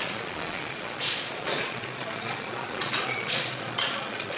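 Slaughter-line machinery: sharp metal clanks and clinks from shackles and chains, about five over the few seconds, over a steady machine hum that grows louder about two seconds in.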